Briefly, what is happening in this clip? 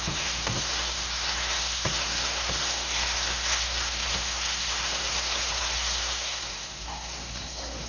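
Ground beef with peppers and scallions sizzling in a nonstick frying pan as it is stir-fried.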